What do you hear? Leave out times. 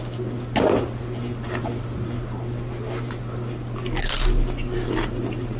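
Close-miked eating sounds.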